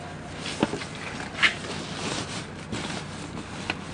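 A fabric backpack being shoved and settled among luggage in a packed car boot, rustling, with two short knocks about a second apart.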